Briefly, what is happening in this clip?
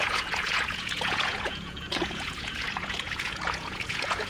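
Hands digging and scooping through wet mud and shallow water.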